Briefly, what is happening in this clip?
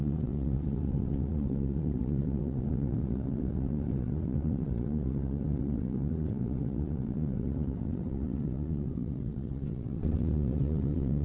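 Airliner cabin noise during the climb after takeoff.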